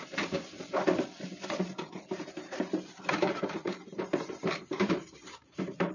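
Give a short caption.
Soapy scrub pad rubbing against the inside of a clear plastic tub in quick, uneven back-and-forth strokes.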